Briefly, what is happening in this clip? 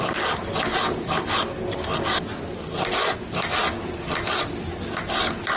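A small kitchen knife cutting strawberries on a wooden cutting board.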